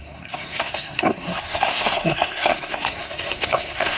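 A small cardboard-and-paper package handled and opened by hand: irregular light taps, clicks and rustles.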